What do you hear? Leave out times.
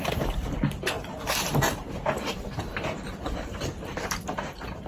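Table handling noises: irregular rustling, crackling and light clicks as a fried chicken sandwich is pulled apart by hand.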